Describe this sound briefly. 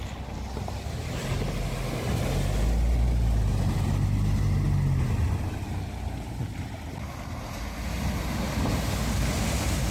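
Vehicles driving through a deep flooded ford one after another. Each engine runs low and swells in and out as it passes, over the steady rushing and splashing of the water thrown up around the wheels.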